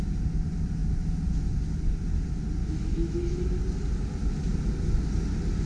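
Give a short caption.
TTC CLRV streetcar rolling in along the rails with a steady low rumble.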